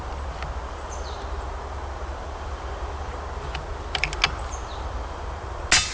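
An FX Impact M3 PCP air rifle being readied to fire: low background with a few faint small clicks about three and a half seconds in, then the rifle's loud, sharp shot right at the very end.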